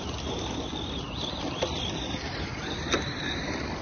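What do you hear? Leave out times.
ARRMA Mojave 4S radio-controlled desert truck driving and sliding on loose dirt at a distance: its brushless electric motor and tyres give a steady, noisy rush.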